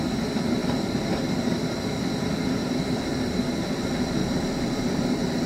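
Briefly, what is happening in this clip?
Gas torch flame burning with a steady roaring hiss while refrigerator tubing is brazed.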